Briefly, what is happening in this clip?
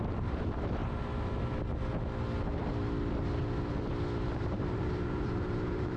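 A 125 cc motorcycle engine at speed heard from the rider's position, with heavy wind buffeting on the microphone.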